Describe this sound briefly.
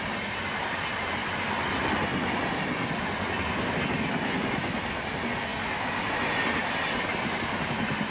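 Shatabdi Express passenger train behind a WAP-7 electric locomotive passing at speed.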